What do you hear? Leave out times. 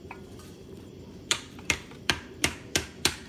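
Hand hammer striking red-hot steel on an anvil, forging a bracket.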